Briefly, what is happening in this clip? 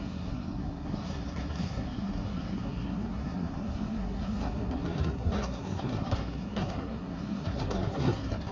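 Hyundai 220LS crawler excavator's diesel engine running steadily under load while its bucket digs into dirt and rock. Scattered knocks and clatters of stones scraping and striking the bucket recur throughout.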